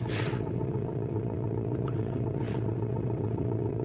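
Car's diesel engine idling steadily, heard from inside the cabin, with two brief soft rustles.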